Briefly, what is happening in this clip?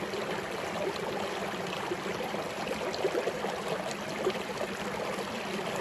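Small rocky woodland brook rushing and gurgling over mossy stones, running full after a long spell of rain.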